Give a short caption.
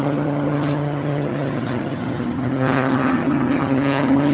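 Sports cars accelerating hard out of a corner one after another, among them a Lamborghini Aventador. Several engine notes overlap, each climbing in pitch and dropping back at an upshift, in three waves as groups of cars pass.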